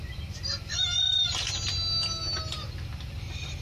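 A rooster crowing faintly: one drawn-out call starting about a second in and fading out about two seconds later, with a few light clicks during it.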